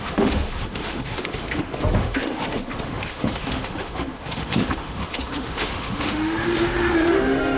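Holstein calves at a feed trough: a few scattered knocks, then one long calf moo starting about six seconds in.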